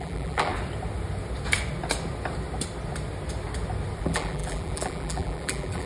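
Scattered light clicks and taps as a head gasket is worked off the cylinder of a Super Rhino 2 kart engine and the metal parts are handled.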